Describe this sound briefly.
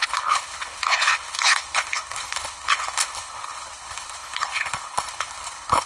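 Irregular sharp clicks and taps, several in quick bursts, with quieter gaps between.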